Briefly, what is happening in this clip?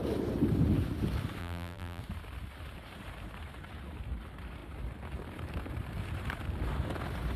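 Wind rushing over the microphone of a camera carried by a downhill skier, with the hiss of skis sliding on snow.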